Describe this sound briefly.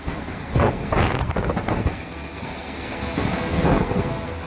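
Heavy construction machine's engine running steadily, with wind buffeting the microphone and several brief knocks through it.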